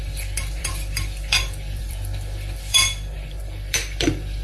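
Metal fork scraping and clicking against a ceramic plate while mashing boiled garlic cloves: a string of light, irregular clicks, the sharpest about two and a half seconds in, with a duller knock near the end.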